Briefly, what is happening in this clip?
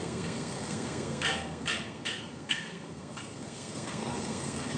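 Metal ladle clanging and scraping against a steel wok during stir-frying, over a steady frying hiss.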